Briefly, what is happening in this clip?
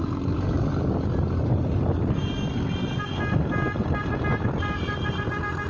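Car horns honking in a convoy of cars.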